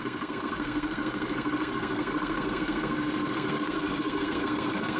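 Märklin 4106 vertical model steam engine running steadily under steam, its exhaust making a rapid, even beat. It is running wet, throwing water out with the exhaust from too much water in the boiler.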